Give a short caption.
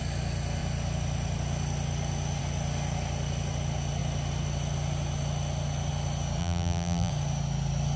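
Delivery truck's engine running steadily while the cabin is moved into place.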